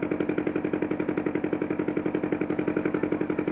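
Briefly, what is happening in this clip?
Motorboat engine running steadily at an even speed, with a fast regular beat.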